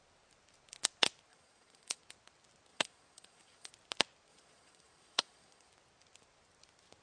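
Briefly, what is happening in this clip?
Wood fire crackling: scattered, irregular sharp pops and snaps over a quiet background.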